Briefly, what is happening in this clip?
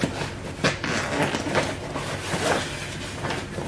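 A canvas backpack being handled and packed: fabric rustling, zips and buckles clicking, with a few sharp knocks.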